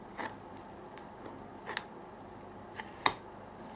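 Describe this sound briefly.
Easy-open pull-tab lid of a can of mackerel being pulled open by hand: sharp metal clicks with scraping between them as the lid peels back around the rim.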